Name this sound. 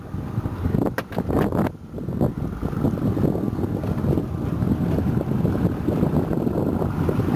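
boat engine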